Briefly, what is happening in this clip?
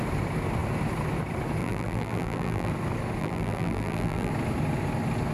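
Heavy vehicle's engine running steadily while driving, a constant low drone without changes in speed.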